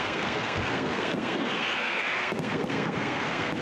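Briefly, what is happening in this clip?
Aerial firework shells bursting one on top of another in a dense, continuous barrage of bangs and crackles.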